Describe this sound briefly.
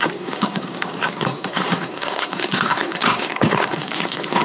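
Cellophane shrink wrap being cut with scissors and peeled off a cardboard trading-card box.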